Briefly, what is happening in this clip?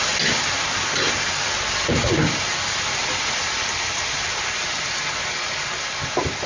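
Sauerkraut sizzling with a steady hiss in a frying pan as it braises with a little added broth, with scattered knocks and scrapes of a wooden spatula stirring it against the pan.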